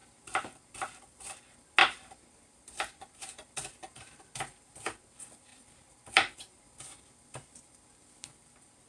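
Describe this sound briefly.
Kitchen knife chopping small red onions on a plastic cutting board.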